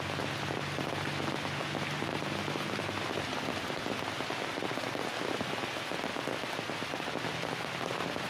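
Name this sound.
rain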